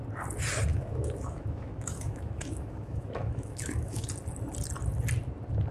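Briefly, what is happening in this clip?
Close-miked wet chewing and lip smacking of rice and fish curry eaten by hand, with the squelch of fingers mixing rice into gravy on the plate. Many short irregular clicks and smacks.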